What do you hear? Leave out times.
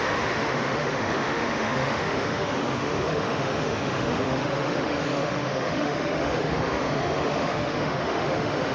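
Rescue helicopter hovering close overhead to winch up a stretcher: its rotor and turbine make a loud, steady din.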